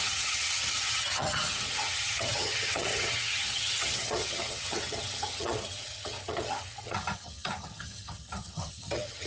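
Chopped tomatoes sizzling in hot oil and fried masala paste in a kadhai, with a wooden spatula scraping and knocking against the pan as they are stirred in. The sizzle is loudest at first and dies down as the cold tomatoes cool the pan.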